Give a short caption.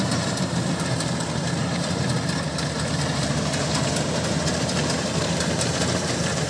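Maxxi Bimo combine harvester's engine and machinery running steadily as it cuts ripe rice, a continuous low drone.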